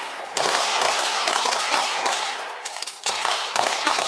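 Several handguns firing rapid, overlapping shots at once, a dense volley with a short lull near the start and another about three seconds in.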